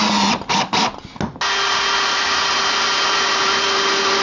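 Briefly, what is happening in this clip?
DeWalt cordless drill running under load as it drills into cedar decking boards, a steady motor whine that shifts in pitch.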